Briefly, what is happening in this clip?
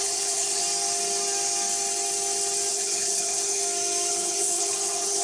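Stone CNC router's spindle running at a steady high whine while its bit engraves a wet stone tombstone slab under water coolant, with a continuous hiss of cutting.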